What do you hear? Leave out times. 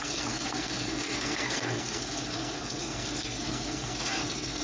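Salmon frying in a pan with a steady sizzle, while a fork stirs pasta in a steel saucepan, scraping and clicking against the pot a few times.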